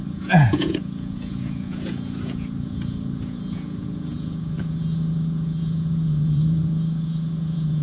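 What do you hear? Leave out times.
Steady high-pitched insect chorus, one unbroken buzz.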